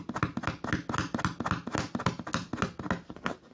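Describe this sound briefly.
Fingernails scratching and picking at packing tape on a cardboard box.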